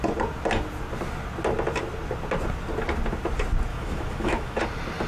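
Scattered light clicks and taps, about seven in all, from the metal and plastic parts of a Crane Plus laptop stand being handled and fitted together by hand. A few of the taps ring briefly.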